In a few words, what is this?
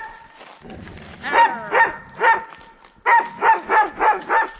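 dog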